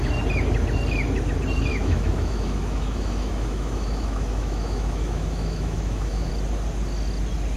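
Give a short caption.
Outdoor ambience: a steady low rumble.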